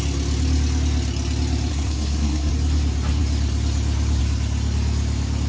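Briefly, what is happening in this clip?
Honda K24 four-cylinder engine swapped into a Civic starting for the first time.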